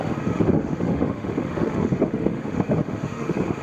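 Airbus Helicopters EC155B1 twin-turboshaft helicopter running on the ground with its rotor turning: a loud, rough, fluttering rotor and engine noise with a faint steady turbine whine above it.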